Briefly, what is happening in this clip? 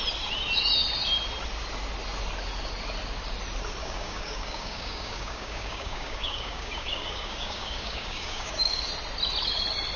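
Birds chirping in woodland: short, scattered high calls from several birds over a soft, steady background hiss.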